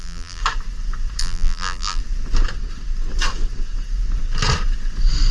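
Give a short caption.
Handling noise: a steady low rumble with scattered light clicks and taps at uneven intervals.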